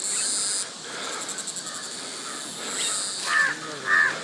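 A crow cawing twice near the end, two short harsh calls, over a faint high hiss.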